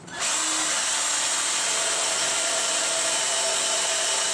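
Power drill running at speed, its bit, coated in Boelube cutting paste, boring a hole through a metal suspension bracket. The drilling starts about half a second in and then runs steadily and loud.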